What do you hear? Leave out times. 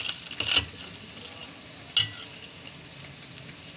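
A knife cutting through a crisp fried bread roll on a stainless steel plate.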